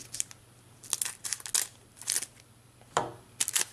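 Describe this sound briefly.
My Little Pony CCG booster pack's foil wrapper crinkling and tearing as it is ripped open, in short crackly bursts.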